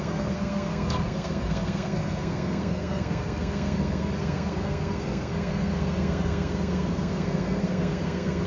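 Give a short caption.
Heavy diesel machinery running steadily: an asphalt paver laying tarmac while a tipper truck feeds it, with a constant low engine hum.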